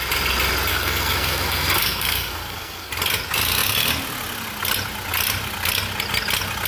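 Massey Ferguson 240 tractor's three-cylinder diesel engine running; the steady note turns uneven about two seconds in.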